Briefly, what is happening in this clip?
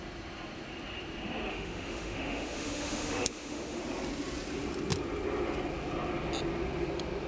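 Jet airliner passing overhead on approach.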